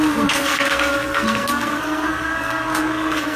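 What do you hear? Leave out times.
Vertical slow (masticating) juicer running, its motor hum wavering in pitch as it presses carrot pieces, with scattered cracks and crunches as carrots are fed in and crushed.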